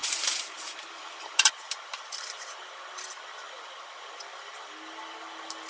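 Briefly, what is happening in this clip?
Kitchen knife cutting through crisp, golden pan-fried slices on a cutting board.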